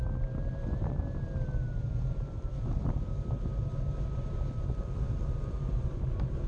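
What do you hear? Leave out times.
Onewheel's electric hub motor whining, its pitch drifting slowly up and down with speed, over a steady low rumble of the tyre rolling and wind on the microphone.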